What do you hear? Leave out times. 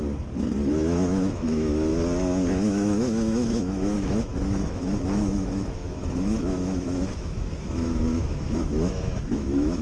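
Beta 300RR Race Edition's two-stroke single-cylinder engine under hard riding, revving up and down again and again, its pitch climbing and dropping as the throttle is worked.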